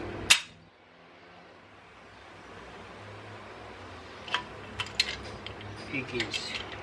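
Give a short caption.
Hand tools clicking and clinking on metal while the small cylinder-head bolts are tightened to a light torque, in the order of the tightening sequence. There are a few sharp clicks.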